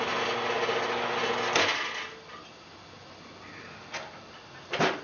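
Horizontal metal-cutting band saw running through a solid hot-rolled steel bar, then shutting off about two seconds in as the arm trips its automatic cut-off switch, and the blade runs down. A sharp knock follows near the end.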